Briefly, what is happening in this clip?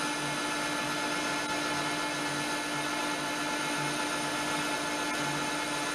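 Pratt & Whitney Model B 12×30 engine lathe running under power, its gearing giving a steady whine with a low pulsing beat, while the tool takes a cut in the oiled metal workpiece on power feed.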